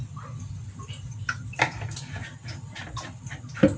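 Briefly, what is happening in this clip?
Cooking oil poured from a plastic bottle into an aluminium wok, with dripping, pouring sounds over a steady low hum and scattered small ticks.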